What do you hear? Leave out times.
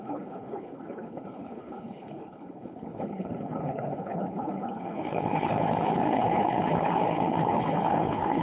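Scuba diver's regulator heard underwater.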